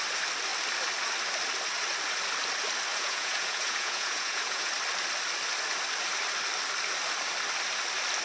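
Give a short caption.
Small rocky stream running over boulders and splashing down little cascades: a steady rush of water.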